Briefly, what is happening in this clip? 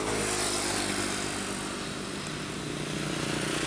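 Combine harvester's diesel engine running and being revved up and down in repeated swells.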